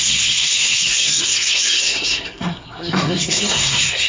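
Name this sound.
turkey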